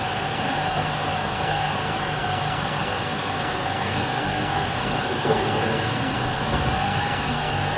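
An 8mm cine projector running: a steady whirr with a faint constant whine.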